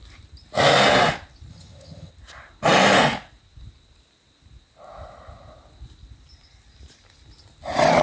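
A horse snorting loudly three times, each a forceful rush of air through the nostrils lasting about half a second: once about a second in, again about three seconds in, and once more near the end. These are the alarm snorts of an alert, excited horse, the whistling 'kettle' snort.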